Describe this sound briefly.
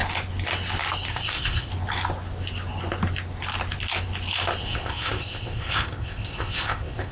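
Crackers being bitten and chewed by two people with mouths already stuffed with crackers.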